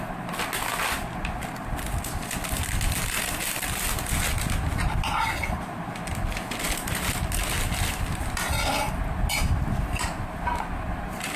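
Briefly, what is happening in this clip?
Kitchen utensils clinking and knocking against pots and dishes, with stirring.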